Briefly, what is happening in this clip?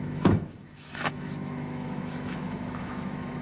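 Heavy truck's diesel engine idling steadily, heard from inside the cab.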